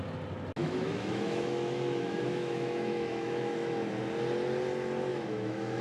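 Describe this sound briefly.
Mini rod pulling tractor's engine at full throttle, pulling the sled.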